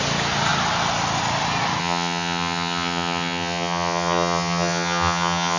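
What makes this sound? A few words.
traffic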